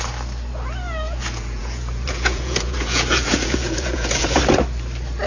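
A domestic cat gives one short, wavering meow about a second in. Then come scattered rustling and clicking sounds, with one loud knock near the end.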